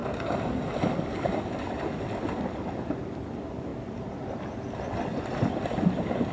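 Steady rush of river water with wind buffeting the microphone, and a few brief splashes as a dog bounds through the shallows, the loudest about 5.5 seconds in.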